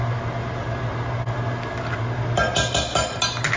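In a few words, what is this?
spoon on bowl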